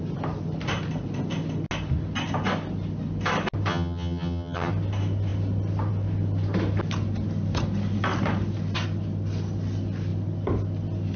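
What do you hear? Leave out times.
Hand-kneading of şəkərbura dough in a glass mixing bowl, with scattered light knocks and clinks of the bowl and kitchenware, over a steady low hum.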